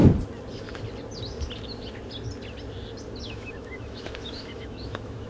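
Outdoor ambience with small birds chirping in many short calls over a steady faint drone and a low rumble. A brief loud low thump comes right at the start.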